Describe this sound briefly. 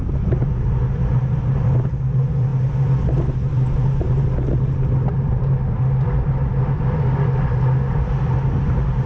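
Steady, loud wind rumble buffeting the microphone during a bicycle race at speed, with a few sharp clicks scattered through it.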